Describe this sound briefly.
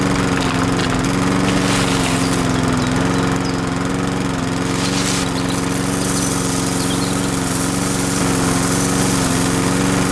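Small electric motor of a miniature sunflower-seed threshing machine clicked on at a rocker switch.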